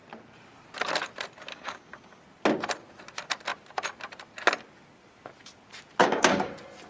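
A hard plastic hardware case and the small metal parts in it being handled: a run of clicks, rattles and clatter. The loudest knocks come about two and a half seconds in and again about six seconds in.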